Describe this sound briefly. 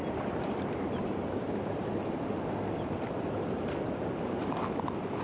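Steady rush of creek water pouring over a shallow rocky riffle, with a few brief faint clicks here and there.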